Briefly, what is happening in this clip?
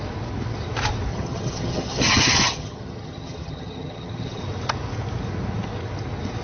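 A leopard and a porcupine fighting in grass.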